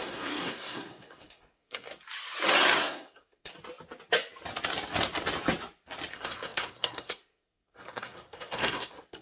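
Dry pinto beans rattling as they are scooped and poured into a five-gallon Mylar bag set in a plastic bucket, in several bursts with short pauses between, the loudest about two and a half seconds in. The foil bag rustles as it is handled.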